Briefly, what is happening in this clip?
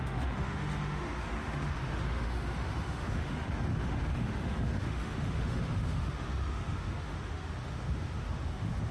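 Road traffic.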